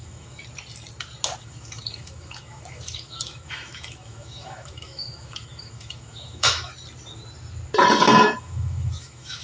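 Small ladle clinks in a stainless steel pot of simmering soup over a low steady hum, then a sharp tap about six and a half seconds in and a louder clatter a second later as the glass lid is set on the pot.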